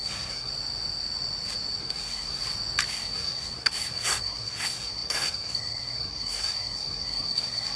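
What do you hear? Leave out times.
Steady high-pitched insect drone, with scattered knocks and scrapes of a steel trowel and stones being set in mortar.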